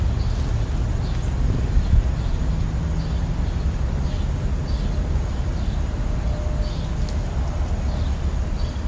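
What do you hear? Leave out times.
House sparrows chirping in short, scattered calls over a steady low rumble, with a couple of sharp clicks.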